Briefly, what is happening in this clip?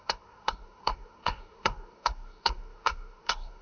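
Carving hatchet chopping a wooden spoon blank held against a chopping stump.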